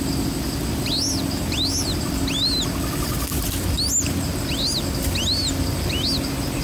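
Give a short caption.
Adult shikra calling as it comes in to the nest.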